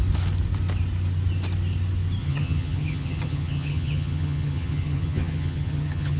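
A steady low mechanical hum throughout, like a distant engine or machine running. Over it, soft rustling and clicks of dry leaves and mulch as a puppy paws and mouths at a leather football, and a few short high chirps in the first half.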